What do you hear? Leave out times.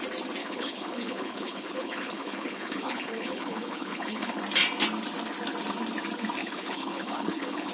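Chicken and chickpea curry simmering in a kadai on a gas stove, a steady hiss and bubble.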